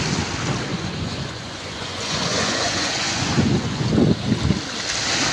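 Wind buffeting the microphone, with small river waves washing onto a stony shore. The wind rumbles in gusts, strongest about three and a half seconds in.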